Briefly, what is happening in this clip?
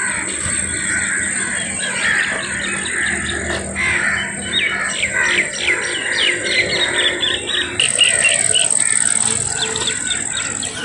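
Several birds calling and chirping in repeated short phrases over a steady high-pitched tone.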